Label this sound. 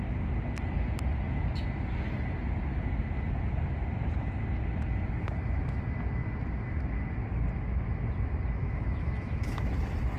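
goose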